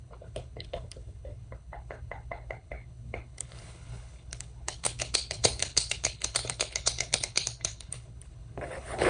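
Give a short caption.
ASMR tapping and scratching with a small red object held close to the microphone.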